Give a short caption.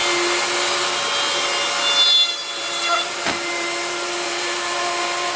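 Festool OF 1400 plunge router running at full speed, its bit cutting a deeper pass through a wooden template as the copy ring guides it round to form a 40 mm hole.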